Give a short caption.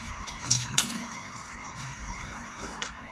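Clothes hangers clicking and scraping along a clothing-rack rail as garments are handled.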